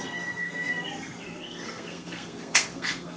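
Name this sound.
scissors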